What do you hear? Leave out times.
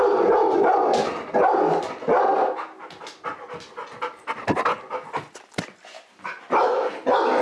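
Large-breed puppy barking at a mounted kudu head on the wall, in three long bouts of rapid barks with short pauses between.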